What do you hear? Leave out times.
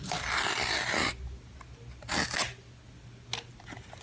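Cardboard retail box and its inner packaging being opened and handled: scattered rustling, scraping of card and small clicks.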